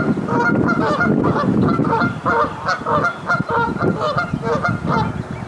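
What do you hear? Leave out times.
A flock of Canada geese honking, many calls overlapping in a rapid, continuous chorus.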